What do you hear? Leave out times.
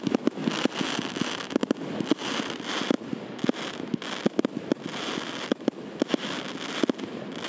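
Wolff 'Massive Reload' compound firework battery (144 shots, 25 mm calibre) firing in rapid succession.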